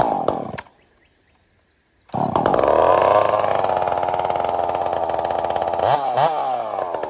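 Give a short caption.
Ported Husqvarna 359 two-stroke chainsaw being started.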